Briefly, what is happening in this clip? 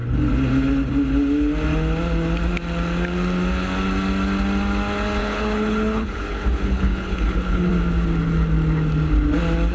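Four-cylinder ministock dirt-track race car's engine at racing speed, heard from inside the cockpit. The revs climb along each straight and drop off sharply into each turn, several times over.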